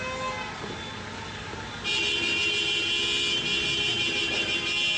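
Horns tooting in New Year's celebration: a few short toots, then a loud, long held blast starting about two seconds in and lasting about three seconds, over a low background rumble.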